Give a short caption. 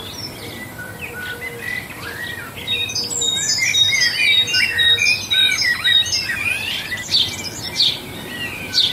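Small garden songbirds chirping and twittering in a quiet, busy stream of short high calls and brief trills.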